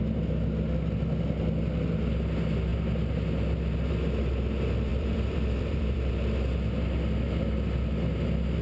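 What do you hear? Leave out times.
An engine running at a steady speed: a constant low hum that neither rises nor falls, with a wash of noise over it.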